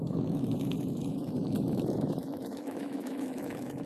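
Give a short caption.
Inmotion V5F electric unicycle riding along a dirt trail: wind rushing on the microphone and the tyre rolling over gravel, over a steady low hum, with scattered small ticks.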